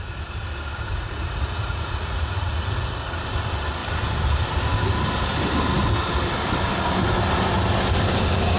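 John Deere 6215R tractor's six-cylinder diesel engine working under load as it pulls a Kverneland reversible plough through the soil, growing steadily louder as the tractor approaches and passes close by.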